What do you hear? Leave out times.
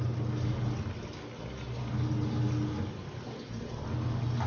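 Samsung Wobble 6 kg top-load washing machine agitating water during its final rinse.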